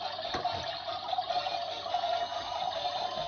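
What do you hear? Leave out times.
Several toy washing machines running at once: a steady whirring churn from their small drum motors.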